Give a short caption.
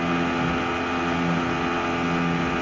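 25 hp outboard motor driving a boat at speed, a steady engine note.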